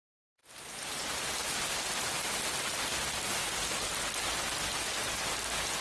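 Silence, then steady rain fades in within about a second, an even hiss dotted with many small drop ticks.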